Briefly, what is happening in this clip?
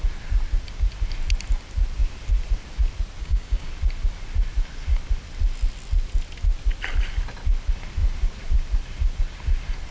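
Small waves knocking against the hull of a small boat, a quick irregular run of low thuds, with a few faint clicks now and then.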